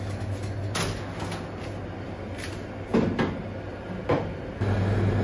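Drop-down door of an RE-WF261 microwave oven opened and shut with two knocks about a second apart as a baking tray of cookies goes in. A steady low hum sets in just after the door closes.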